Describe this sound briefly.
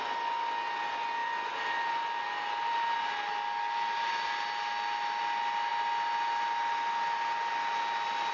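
Four Soloviev D-30KU rear-mounted turbofan engines of an Ilyushin Il-62M running at taxi power after landing.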